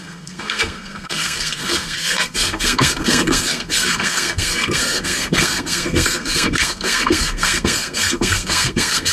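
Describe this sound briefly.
Copper water pipe being hand-sanded, with quick back-and-forth rubbing strokes that clean the pipe end so the compression fitting seals without leaking.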